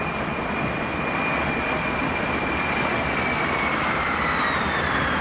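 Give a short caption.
Jet aircraft passing by.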